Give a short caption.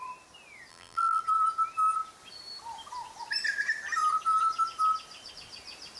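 Grey butcherbird singing.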